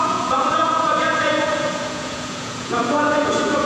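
A man's voice lecturing into a microphone, amplified and echoing in a hall, with long drawn-out syllables and a short pause about three seconds in.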